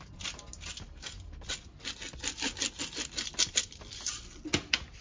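A quick series of light clicks, taps and rattles from a measuring spoon and seasoning containers as dry seasoning is measured out and sprinkled, busiest in the middle.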